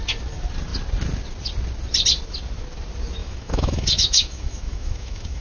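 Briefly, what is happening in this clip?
Small wild birds chirping faintly: short high chirps in scattered clusters.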